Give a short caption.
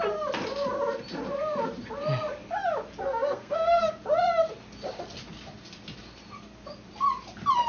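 Five-week-old poodle puppy whining over and over to be let out of its pen and given attention.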